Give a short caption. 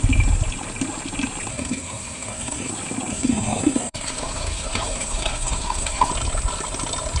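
Water running steadily, with a few short high chirps now and then and a steady high-pitched hum.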